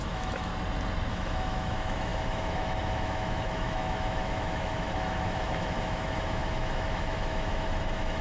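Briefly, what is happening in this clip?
Keys jangling in the ignition of a 2013 GMC Sierra 1500 pickup.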